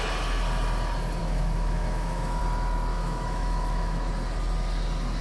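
Computerized flat quilting machine running: a steady low hum with a thin, steady whine over it, without pauses.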